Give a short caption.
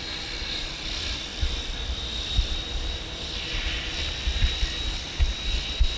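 Distant electric RC helicopter, an Align T-Rex 700 Pro DFC, in flight: a steady high whine from its motor and rotor head that swells and fades as it moves about. Gusts of wind buffet the microphone in short low thumps, which are the loudest sounds.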